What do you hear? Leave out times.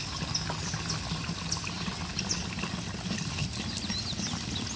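Water from an expandable fabric garden hose pouring steadily into a bottle.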